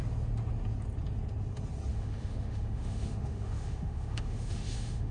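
Car creeping forward at low speed to park, heard from inside the cabin: a steady low rumble of engine and tyres.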